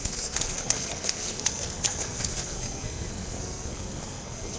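Pool water splashing and lapping as a baby slaps and paddles at the surface with her hands: a run of small splashes in the first two seconds or so, softer lapping after, and a few more splashes near the end.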